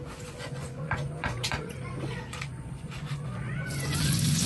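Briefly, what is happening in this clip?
A few light clicks and knocks.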